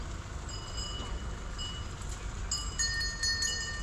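Brass bell hanging from a walking elephant ringing again and again, about once a second, with a clear high ring and a few rings close together near the end, over a steady low rumble.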